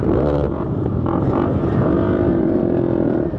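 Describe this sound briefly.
Many motorcycle engines running together in a large slow-moving group, idling and being blipped, their pitch repeatedly rising and falling.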